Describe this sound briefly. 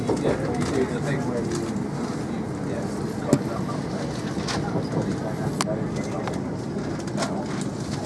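Passenger train heard from inside the carriage while running: a steady rumble of wheels on rails with fine clicking, and indistinct voices in the carriage.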